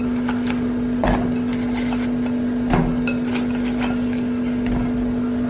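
Cucumber slices dropped by hand into a stainless steel mixer-grinder jar, landing with a few scattered knocks and clinks against the metal, the clearest about a second in and again about three seconds in. A steady low hum runs underneath.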